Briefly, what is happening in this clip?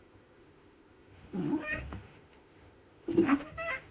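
Domestic cats play-fighting.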